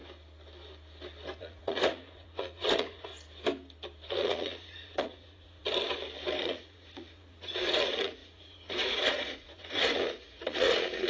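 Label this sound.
snow shovel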